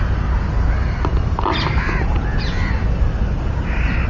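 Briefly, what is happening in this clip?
Crows cawing repeatedly over a steady low rumble.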